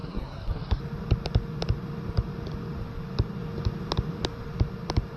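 Stylus tapping and knocking on a tablet screen while writing by hand: a string of irregular sharp clicks over a low rumble, with a steady hum underneath.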